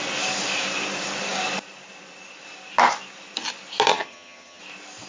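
A few short, light knocks of plastic food tubs being picked up and set down on a wooden table, the loudest a double knock a little past the middle.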